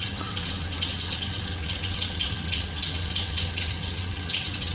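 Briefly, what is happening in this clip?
Shower water running steadily onto tile, a constant hiss with scattered small splashing ticks.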